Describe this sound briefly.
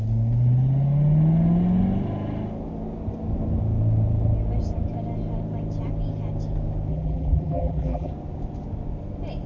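2015 Corvette C7 Stingray Z51's V8 engine running while driven down a winding road, heard from inside the cabin.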